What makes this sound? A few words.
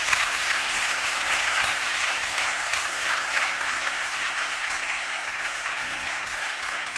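audience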